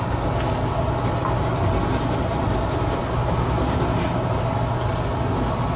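Graphite pencil shading on sketchbook paper: a faint, soft scratching of the lead over the paper, strongest in the middle of the stretch.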